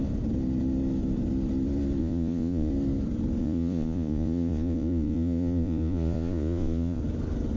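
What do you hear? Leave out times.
Off-road motorcycle engine running continuously on a trail ride.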